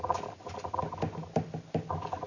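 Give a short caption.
A hand rolling a coil of air-drying clay back and forth on the work surface.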